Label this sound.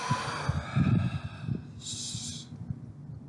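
breathing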